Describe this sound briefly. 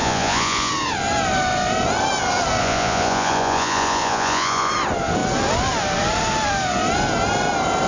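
FPV racing quadcopter's Cobra 2204 2300kv brushless motors spinning 5040 tri-blade props, recorded on the onboard camera.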